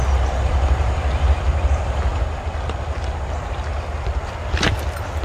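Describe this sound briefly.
Shallow river rushing over rocks, a steady splashing hiss, over a steady low rumble, with a few faint clicks.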